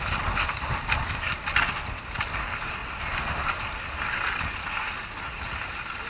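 Snowboards scraping and sliding over the snow, with wind rumbling on the microphone underneath.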